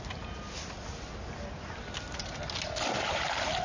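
A single loud splash in pond water about three seconds in, dying away over the next half second.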